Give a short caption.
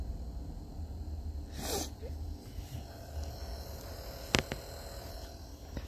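Low rumble of a handheld phone camera being moved about.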